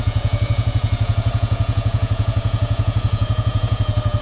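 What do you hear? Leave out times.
ATV engine idling steadily, a fast, even putter with no revving.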